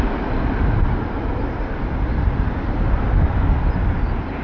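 Jet engines of a Boeing 737-family twin-jet landing, a steady noisy rumble as it flares and settles onto the runway.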